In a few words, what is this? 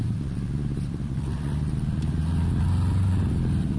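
tractor engine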